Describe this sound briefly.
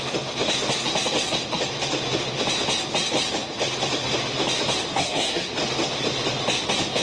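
A long rake of Chiki flat wagons loaded with rails rolls past, its wheels clattering steadily and evenly on the track.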